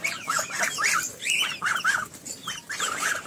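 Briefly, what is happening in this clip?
A flock of ducks and chickens calling, with many short overlapping squawks and quacks following one another closely.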